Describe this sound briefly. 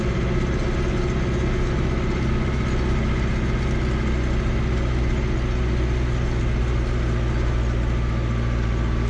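Fiat 80-90 DT tractor's diesel engine running steadily under way on a gravel road, heard loud from inside the cab.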